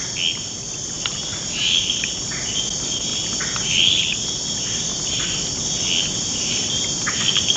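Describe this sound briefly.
Rainforest insect chorus, a steady high-pitched buzz.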